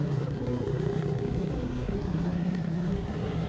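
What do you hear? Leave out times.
Honda PCX 125 scooter's single-cylinder four-stroke engine running under way with road noise.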